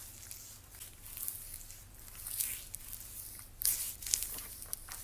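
Hands rubbing a granular body scrub over bare skin of the shoulder and upper arm, picked up close by a clip-on microphone. It comes as irregular soft swishing, rasping strokes, the strongest a little past the middle.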